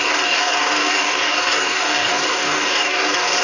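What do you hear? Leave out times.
Home-movie film projector running with a steady mechanical whir and clatter.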